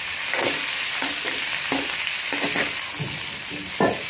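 Asparagus spears sizzling in melted butter in a hot wok, with a steady hiss under repeated scrapes and knocks of a metal ladle stirring them against the pan.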